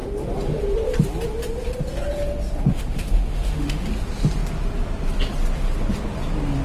Ottignies-Louvain-la-Neuve, Belgium - Ottignies station
The Ottignies station on a saturday morning. Security guards discussing very quietly near the door, a woman lets the phone fall on the ground. Walking in the tunnel and on the platform. Train to Brussels arrives, I embark. Quiet discussions in the train, a person on the phone with a strong accent.